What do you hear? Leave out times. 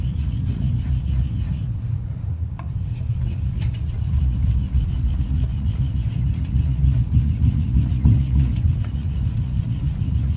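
Straight razor blade being stroked back and forth on a 5000-grit Shapton water stone loaded with slurry, a continuous wet rubbing and scraping. This is the 5K honing stage after the bevel set.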